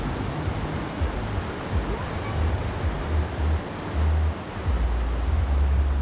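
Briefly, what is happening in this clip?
Small sea waves breaking and washing up the sand in a steady surf wash, with wind buffeting the microphone in an uneven low rumble.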